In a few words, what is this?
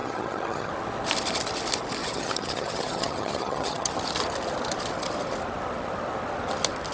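nest material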